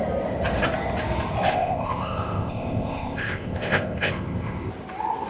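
A vacuum cleaner's round plastic dial being pressed and turned on its plastic casing, giving a few sharp plastic clicks and rubbing.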